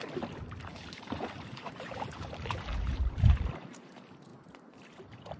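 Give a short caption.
River water splashing and lapping, with many small splashes, and wind buffeting the microphone as a low rumble.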